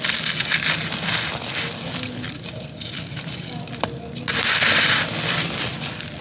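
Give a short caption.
Hands crushing and rubbing a dry, coarse-grained concrete disc: a steady gritty crunching and scraping of grains.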